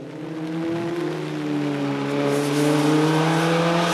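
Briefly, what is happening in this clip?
Citroën Saxo race car's engine revving hard in a slalom run. It climbs in pitch again and again, broken by sudden drops as the driver shifts or lifts between the cone chicanes, and is loudest as the car passes close.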